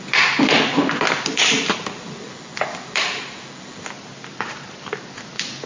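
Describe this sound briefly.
Foil and plastic packaging crinkling and rustling in irregular bursts, with small sharp clicks and snaps, as hands open and unwrap small packets.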